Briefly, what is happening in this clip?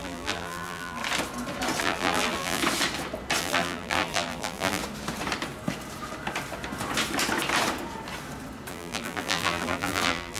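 Kraft paper shopping bag rustling and crinkling as boxed cakes are slid down into it and the bag is handled, in a run of irregular scrapes and rustles.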